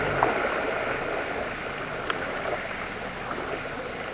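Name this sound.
outboard motor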